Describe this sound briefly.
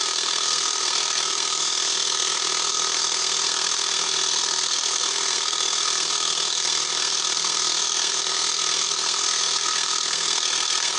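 Benchtop milling machine running steadily with a dovetail cutter taking a cut along a cast iron cross slide as the table is fed slowly: a constant motor whine made of several steady tones, over a high hiss.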